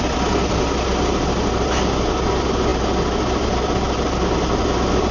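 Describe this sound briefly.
Car engine running steadily at low speed, heard from inside the car's cabin.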